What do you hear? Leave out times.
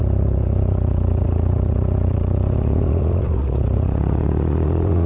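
Motorcycle engine running under way.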